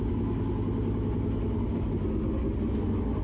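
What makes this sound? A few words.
race car engine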